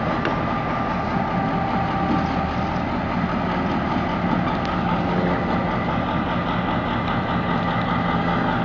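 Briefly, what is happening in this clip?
EMD 645 V8 diesel engine of a DBR-class locomotive running steadily at low power as the locomotive creeps along, a low engine note with a steady high whine over it.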